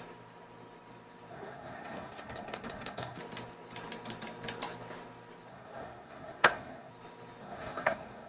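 Typing on a computer keyboard: a quick run of keystrokes from about one and a half to four and a half seconds in, then two single, louder key clicks later on, over a faint steady hum.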